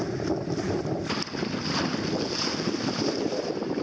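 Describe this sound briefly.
Wind buffeting the microphone over the steady wash of water along the hull of a small sailboat under sail, the rush rising and falling in gusts.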